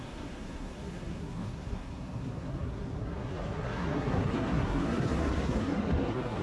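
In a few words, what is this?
ocean waves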